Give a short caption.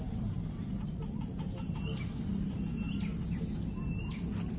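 Outdoor nature ambience: insects keep up a steady high-pitched drone.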